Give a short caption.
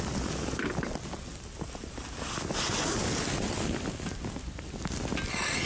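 Portable gas canister stove being turned on and lit under a metal mug of water for tea.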